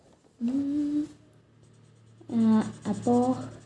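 A person's voice making short wordless hums: one held note about half a second in, then two shorter hummed phrases later on.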